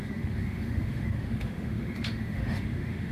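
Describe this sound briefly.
Steady rumble of a Hikari Shinkansen heard from inside the passenger car while it runs along the line.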